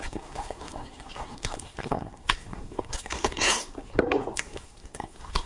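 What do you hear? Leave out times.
Close-miked eating of braised pork knuckle: wet chewing and biting into the soft skin and meat, with many short sharp smacking clicks and a few longer noisy bursts.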